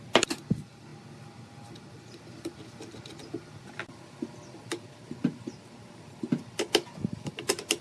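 Sharp metal clicks and light knocks as a bolt is fitted through the crossed wooden legs of a folding chair and a wrench tightens its nut. The clicks come scattered, with a quick cluster just after the start and another near the end.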